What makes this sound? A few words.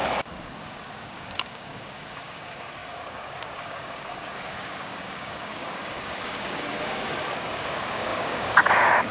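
pickup truck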